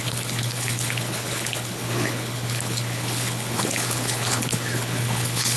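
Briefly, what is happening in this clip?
Small dog chewing and biting on a paper bus pass: faint, with many small clicks of teeth and mouth.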